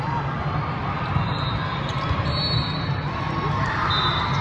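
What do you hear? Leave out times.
Indoor volleyball play in a large hall.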